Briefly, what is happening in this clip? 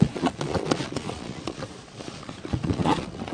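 Irregular rustling and scraping with many short knocks and clicks as a new pleated cabin air filter in a plastic frame is worked and pushed up into its housing behind the dashboard.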